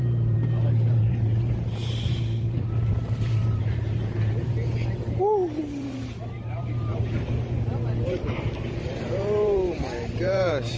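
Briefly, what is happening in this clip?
Outboard motor driving a wooden canoe across choppy sea: a steady low drone that holds its pitch, with water splashing along the hull.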